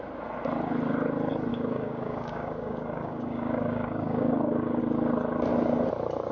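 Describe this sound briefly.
Helicopter flying past, with steady rotor and engine noise.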